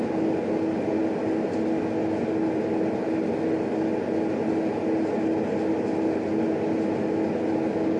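HP 8568B spectrum analyzer running: a steady cooling-fan whir with a low hum tone that pulses about three times a second.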